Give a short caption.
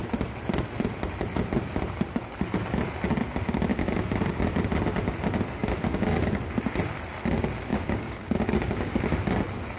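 A dense, continuous fireworks barrage: firecrackers and aerial shells going off in rapid, overlapping bangs and crackles.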